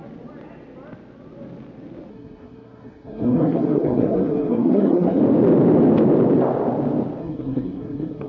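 A granite curling stone sliding down the ice, its rumble rising suddenly about three seconds in, holding loud and then fading near the end. Before it, faint voices murmur in the background.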